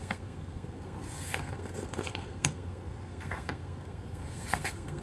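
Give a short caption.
A stack of large photo prints handled and flipped through one by one.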